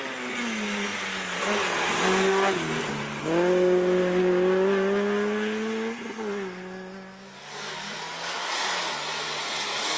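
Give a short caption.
Peugeot 106 slalom car's four-cylinder engine revving hard, its pitch climbing through the gears with brief breaks at each shift and dropping as the driver lifts for the chicanes.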